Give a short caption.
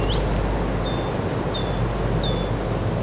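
Outdoor forest ambience.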